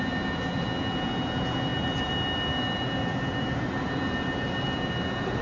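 Steady high-pitched electrical whine made of several fixed tones, over a low even rumble.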